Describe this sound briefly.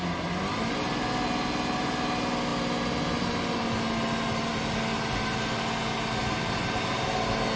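Lamborghini Veneno's 6.5-litre V12 idling just after being started.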